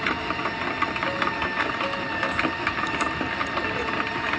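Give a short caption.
Aluminium foil reacting with sodium hydroxide solution in a glass flask, fizzing and crackling steadily as it gives off hydrogen gas.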